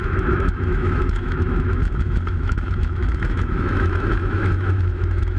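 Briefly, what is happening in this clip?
Steady wind buffeting and road rumble picked up by an action camera mounted low on a moving bicycle, a heavy continuous rumble with no engine note.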